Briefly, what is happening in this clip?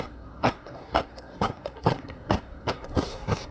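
Close-miked chewing of a mouthful of jjajangmyeon (noodles in black bean sauce).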